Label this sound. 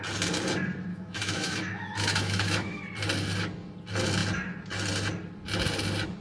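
hand tool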